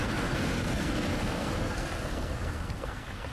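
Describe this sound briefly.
Mediterranean surf breaking and washing up over a pebble beach, the foam hissing across the stones.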